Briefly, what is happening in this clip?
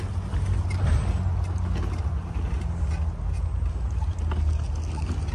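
Low, uneven rumble of wind buffeting the microphone outdoors, with a few faint light clicks.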